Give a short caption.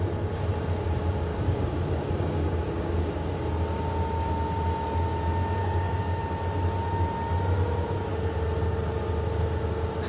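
Liebherr R9200 mining excavator's diesel engine running steadily close by, a heavy, low sound with a faint steady whine above it.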